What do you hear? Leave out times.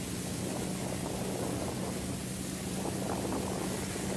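Motorboat engine running steadily under way, over wind buffeting the microphone and the rush of water past the hull.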